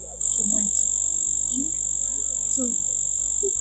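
Night ambience of frogs croaking in short, scattered calls over a steady high-pitched whine, starting about half a second in.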